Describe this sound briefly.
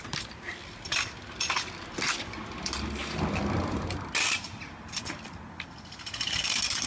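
Scattered knocks and clacks of kick scooters and a BMX on paving stones.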